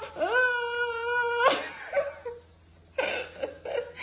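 Cat yowling: one long drawn-out meow that rises at the start, then holds one pitch for over a second before breaking off. A few short, rougher noises follow.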